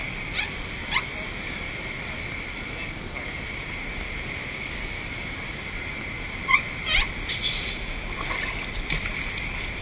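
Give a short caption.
Kayak paddling on calm water.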